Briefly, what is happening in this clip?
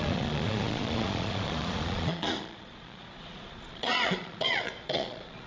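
A man coughing in short harsh bursts.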